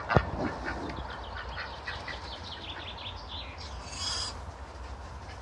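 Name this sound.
duck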